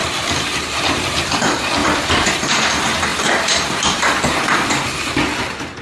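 A motorized Lego Technic machine catapult running under its electric motor: a steady mechanical clatter of gears and plastic parts, with repeated sharp knocks from the mechanism cycling.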